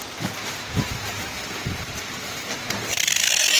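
Soft handling knocks of snack bags and a cardboard box, then about three seconds in, a loud screech of packing tape being pulled off its roll, growing louder and cutting off suddenly near the end.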